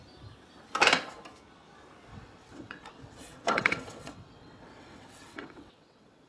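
Two sharp metallic clacks, about two and a half seconds apart, from the cam and push-rod valve gear of a homemade compressed-air engine, over faint steady background noise that cuts off about five and a half seconds in.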